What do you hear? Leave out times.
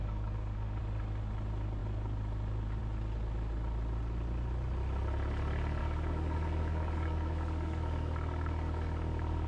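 Cessna 172SP's Lycoming four-cylinder engine running at low power.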